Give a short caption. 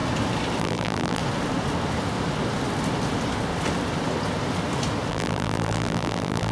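Steady rain falling, with scattered drops ticking sharply.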